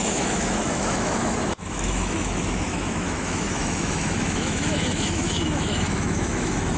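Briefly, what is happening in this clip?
Road traffic going past.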